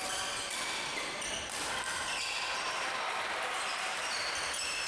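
Badminton play in a sports hall: court shoes squeaking in short bursts on the floor, with a few sharp racket hits on the shuttlecock, about a half and one and a half seconds in.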